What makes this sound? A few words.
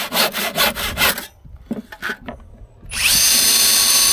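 hand saw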